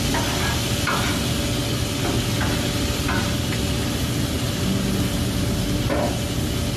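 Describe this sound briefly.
Chicken and stir-fry vegetables sizzling steadily on a Blackstone propane griddle's steel flat-top.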